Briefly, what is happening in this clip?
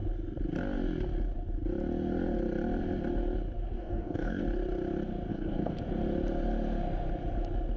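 Kawasaki KX450F four-stroke single-cylinder motocross engine being ridden hard, its pitch repeatedly climbing under throttle and dropping off as the rider shifts and rolls off between bumps and jumps.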